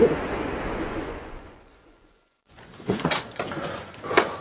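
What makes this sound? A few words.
owl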